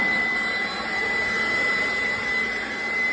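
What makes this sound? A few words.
leaf blower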